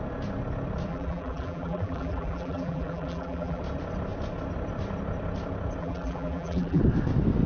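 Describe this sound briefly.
Stopped vehicles idling steadily.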